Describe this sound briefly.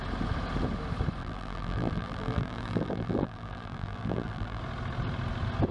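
Zetor 5245 tractor's diesel engine running steadily under load as it pulls a mounted plough through the soil.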